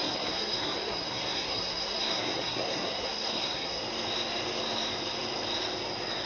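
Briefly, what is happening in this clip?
Monarch lathe running, a steady mechanical whir of motor and gearing with a high, even whine.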